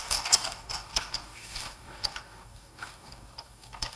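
Irregular metallic clicks and clinks of hand tools on timing-chain parts at the front of a Cummins 5.0 turbo diesel V8 as the cam chains and tensioners come off, densest in the first second and a half and sparser after.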